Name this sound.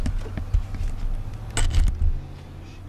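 car parts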